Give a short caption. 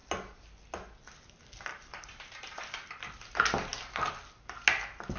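Wooden spatula stirring and mashing ground meat in a stainless steel bowl.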